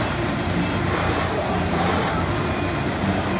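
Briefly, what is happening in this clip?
Steady whooshing din of the air blowers in an indoor foam-ball play structure, with faint children's voices underneath.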